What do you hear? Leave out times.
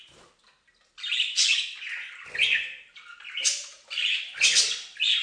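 Budgerigars chattering: a near-continuous stream of warbling chirps and squawks in quick bursts, broken by a few short pauses.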